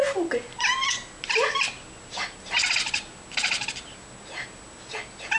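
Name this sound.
cat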